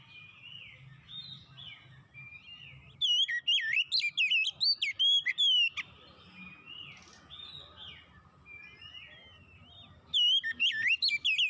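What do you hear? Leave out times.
A male Oriental magpie-robin (kacer) sings in a cage.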